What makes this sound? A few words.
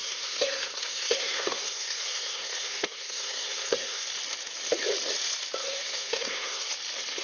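frying food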